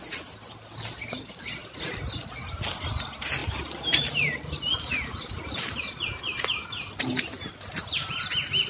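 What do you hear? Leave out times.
Birds chirping and calling in the trees.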